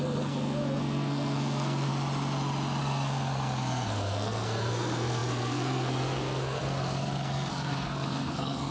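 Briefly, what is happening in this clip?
Superfarm-class pulling tractor's engine running hard at high revs.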